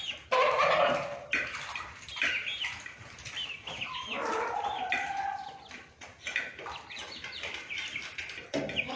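Domestic hens clucking as they feed: many short calls scattered irregularly, some rising and falling in pitch.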